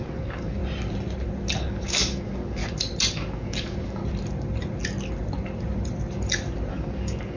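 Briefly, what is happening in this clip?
Close-up chewing and eating mouth sounds: small scattered wet clicks and smacks.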